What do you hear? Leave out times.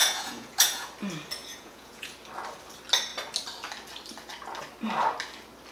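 Metal spoon and chopsticks clinking and scraping against a ceramic bowl and plates while a boy eats, in scattered sharp clicks.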